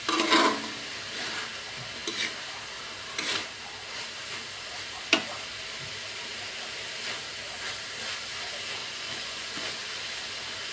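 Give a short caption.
Tuna and diced vegetables sizzling in a wok while a metal spatula stirs and scrapes the pan, giving irregular scrapes and knocks over a steady frying hiss.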